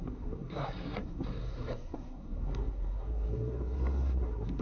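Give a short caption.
Car driving on town streets, heard from inside the cabin: a low engine and road rumble that swells and eases with speed, with scattered light knocks.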